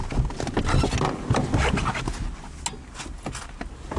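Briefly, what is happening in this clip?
Car keys jangling and clicking at a Renault's ignition, with scattered knocks of handling inside the car.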